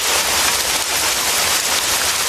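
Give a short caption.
Rain falling steadily, an even unbroken hiss of drops with no thunder or other events.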